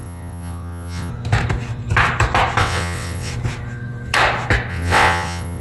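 Snap-fit clips of an Acer Aspire 5 A515-43 laptop's plastic-and-metal bottom pan clicking as a plastic spudger pries along the seam, with two sharp snaps about four and five seconds in as clips pop loose. A low steady hum sits underneath.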